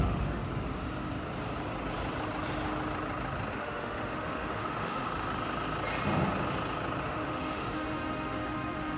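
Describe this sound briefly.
Steady hum of machinery running in the background, with a faint held whine and a few light thumps and clanks.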